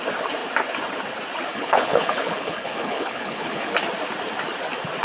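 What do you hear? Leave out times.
Shallow rocky stream rushing steadily over stones, with scattered sharp splashes and knocks as hands work in the water and shift rocks on the streambed.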